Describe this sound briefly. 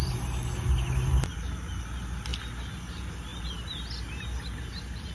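Open-air riverside ambience: wind rumbling on the microphone and a steady low hum, with birds chirping throughout.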